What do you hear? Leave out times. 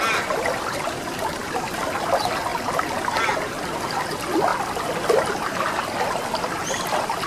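Shallow river rippling over rocks: a steady babble of running water, with brief high chirps now and then.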